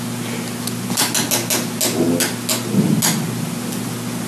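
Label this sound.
clicks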